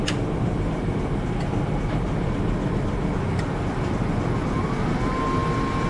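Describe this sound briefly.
Lincoln PowerMIG 210 MP MIG welder switched on and starting up.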